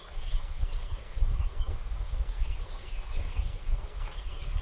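Outdoor ambience: a gusting low rumble of wind on the microphone, with small birds chirping over it in quick short notes, busiest near the end.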